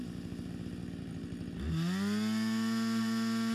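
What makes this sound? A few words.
chainsaw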